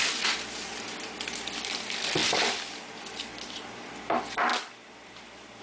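A few short knocks and clatters against a quiet room background: two small ones just under half a second in, a longer clatter near the middle, and the two loudest, sharp and close together, near the end.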